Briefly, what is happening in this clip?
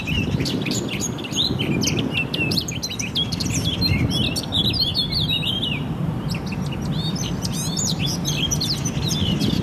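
Eurasian blackcap singing: phrase after phrase of quick warbling, with short pauses between them, over a steady low rumble.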